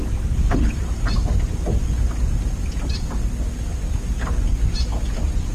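Small waves lapping against the side of a boat's hull over a steady low wind rumble, with scattered light knocks and ticks.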